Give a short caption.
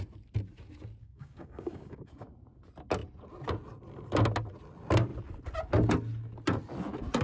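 Plastic seat and lid of a Thetford Aqua Magic IV RV toilet being fitted onto its two hinges: a series of sharp plastic clicks and knocks.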